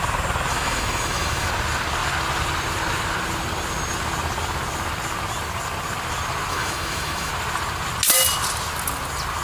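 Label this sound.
pellet impact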